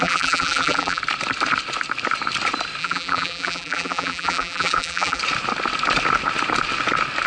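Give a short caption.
Mountain bike rolling fast over a dirt forest trail: tyre noise on the ground with a dense, irregular run of knocks and rattles as the bike and camera mount jolt over bumps.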